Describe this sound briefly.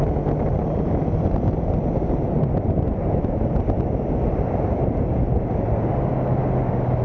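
Honda CB650F's inline-four engine running steadily under way, heard from the rider's seat, its pitch stepping down and back up a few times as the throttle changes, under a steady rush of wind noise.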